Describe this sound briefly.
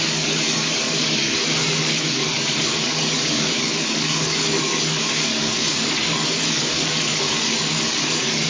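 Shower running steadily: an even, continuous rush of water spraying from the shower head and falling.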